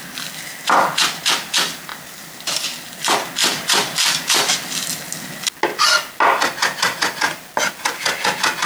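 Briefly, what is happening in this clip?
Kitchen knife slicing a rolled bundle of green shiso (perilla) leaves on a wooden cutting board.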